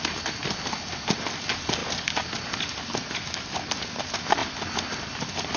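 Hoofbeats of an American Saddlebred gelding moving along, a steady stream of sharp clip-clop strikes several times a second; he is shod with flat plates in front and barefoot behind.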